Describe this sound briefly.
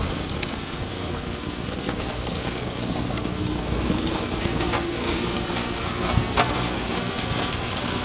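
Homemade electric mountain bike running under its 24 V electric drive: a steady motor whine that wavers slightly in pitch as speed changes, over tyre noise, rattles and wind on the microphone.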